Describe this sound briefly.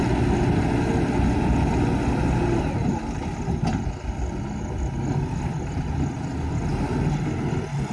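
Heavy diesel engines of a tipper truck and a JCB backhoe loader running hard as the truck climbs a muddy slope.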